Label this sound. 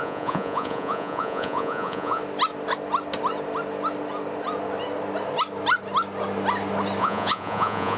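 puppy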